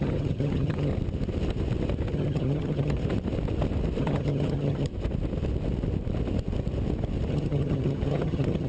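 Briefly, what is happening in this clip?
Steady low rush of wind and road noise from a touring motorcycle cruising at speed, with wind buffeting the microphone.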